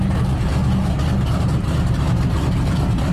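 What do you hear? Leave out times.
The engine of a lifted mud-bog pickup on tractor tires, running steadily with a deep, even sound as the truck wades slowly through pond water.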